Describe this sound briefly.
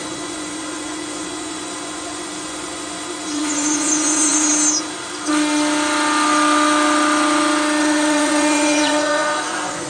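Italian 9 kW spindle of a four-axis aluminium-profile CNC machining centre milling slots and holes in 5 mm aluminium extrusion: a steady whine with the hiss of cutting.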